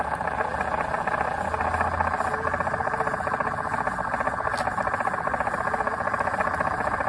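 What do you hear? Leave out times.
Small electric motor of a cup turner running steadily: an even, fast whir that holds unchanged throughout.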